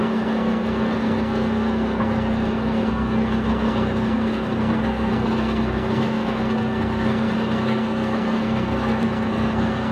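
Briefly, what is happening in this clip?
Plastic film agglomerator running as waste PP and PE film is fed into its drum: a steady, loud machine hum with one strong low tone over an even rushing noise.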